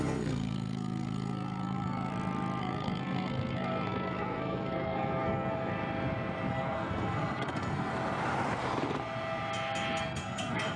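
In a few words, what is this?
train horn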